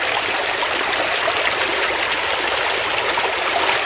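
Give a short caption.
Water of a shallow rocky stream running and splashing over stones: a steady, unbroken rush with little low rumble.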